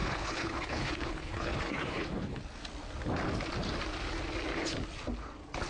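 Downhill mountain bike descending a dirt trail: wind rushing over the camera microphone and tyres rumbling on the dirt, with a few sharp knocks in the second half.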